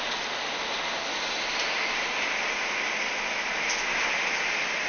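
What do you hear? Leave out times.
Inside a moving bus on a wet road: the steady running noise of its engine and tyres.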